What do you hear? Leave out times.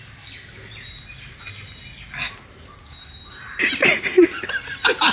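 A quiet stretch.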